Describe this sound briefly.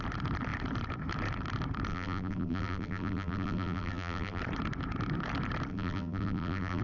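Mountain bike descending rocky singletrack at speed: tyres rolling over stones and gravel and the bike rattling with many small knocks, with wind on the microphone and a steady high hum throughout.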